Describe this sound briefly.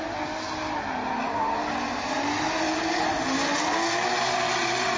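Drift cars sliding on the track, their engines revving up and down over and over as the drivers hold the slides, with tyres skidding and screeching.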